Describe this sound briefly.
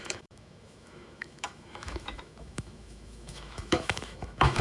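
Handling noise from a phone camera being picked up and moved about.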